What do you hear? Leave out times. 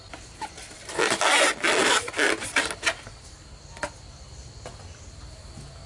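Two bursts of rustling and crinkling as small rubber balloons and their plastic packets are handled.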